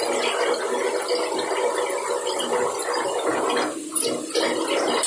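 Chicken curry bubbling in a pan while chopped coriander leaves are tipped in from a plastic colander and pressed down by hand. One sharp click about four and a half seconds in.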